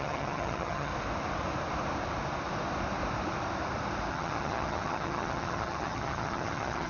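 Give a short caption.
Steady rush of a shallow rocky stream pouring over a small weir.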